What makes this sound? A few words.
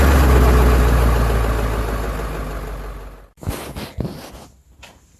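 car engine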